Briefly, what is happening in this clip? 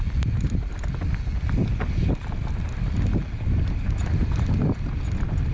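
Mountain bike ridden fast down dirt singletrack: the bike clattering and tyres knocking over roots and rocks in many short, irregular knocks, over a steady wind rumble on a helmet-mounted GoPro's microphone.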